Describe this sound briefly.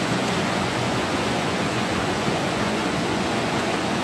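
Heavy rain pouring into a kitchen.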